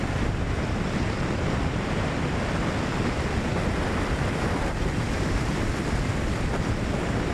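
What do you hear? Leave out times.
Steady rush of wind over the microphone of a camera mounted on the wing of a flying 3.7 m Valenta Volcano RC sailplane.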